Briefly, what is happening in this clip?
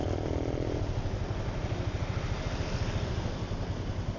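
Motorcycle engine running steadily as the bike rides along, a low rapid pulsing rumble mixed with road noise.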